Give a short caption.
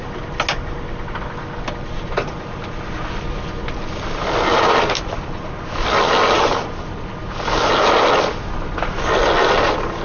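Yacht's inboard engine running with a steady low drone while the mainsail halyard is hauled up.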